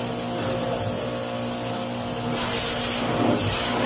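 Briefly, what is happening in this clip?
Electric pressure washer running steadily, its water jet hissing against the dirty coil fins of a window-type air conditioner as it is cleaned.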